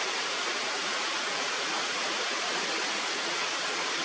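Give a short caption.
Small waterfall of water spilling over a rubber irrigation weir.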